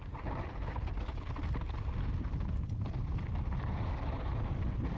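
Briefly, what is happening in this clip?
Mountain bike running fast down a loose dirt-and-gravel trail: a steady rumble of wind buffeting the microphone, over the hiss and crunch of knobby tyres on gravel.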